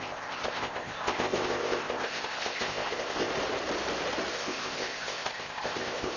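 Aerial fireworks bursting overhead: a dense, continuous run of bangs and crackling, easing a little about a second or two in before building again.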